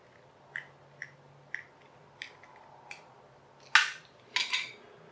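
Light plastic clicks from a small toy helicopter as its battery compartment is opened, about six spaced clicks, then two louder plastic clatters about three and a half and four and a half seconds in.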